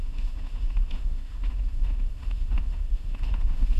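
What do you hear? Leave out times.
Gloved hand scraping and scooping wet, gritty sand out of a clam hole: a string of short crunching scrapes over a steady low wind rumble on the microphone.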